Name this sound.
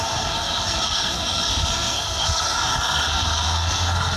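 steam locomotive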